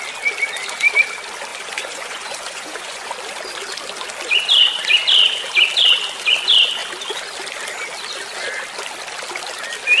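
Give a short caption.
Steady hiss like running water.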